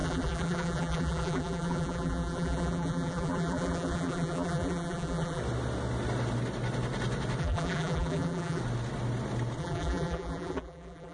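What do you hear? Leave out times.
Automatic tunnel car wash heard from inside the car: water spray hitting the windshield and body over the running wash machinery.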